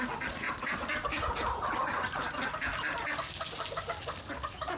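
A flock of chickens and ducks feeding on scattered grain: many quick pecks on concrete mixed with clucking and quacking.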